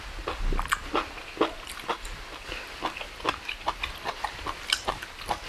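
Close-miked mouth sounds of a man eating spoonfuls of soupy beef offal curry: wet chewing and smacking, many short irregular clicks.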